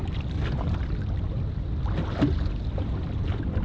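Steady low rumble of wind and lapping water around a fishing boat on a choppy lake, with a few light knocks.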